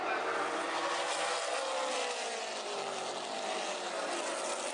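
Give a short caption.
A pack of late model stock car V8 engines running at race speed, the pitch rising and falling as car after car passes close by.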